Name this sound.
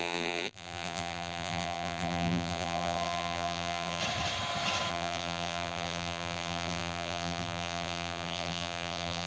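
train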